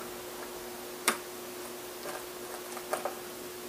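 Light, sharp clicks and taps as a multimeter circuit board is handled in the hands, about five in all, the loudest about a second in, over a faint steady hum.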